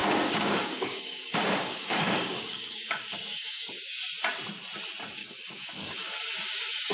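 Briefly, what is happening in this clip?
Pneumatic impact wrench hammering in several long bursts with short pauses, over a steady hiss of air, working loose a rusted 17 mm nut through a chrome socket on a standard universal joint.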